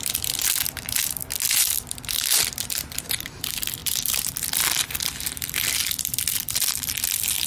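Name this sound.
candy wrapper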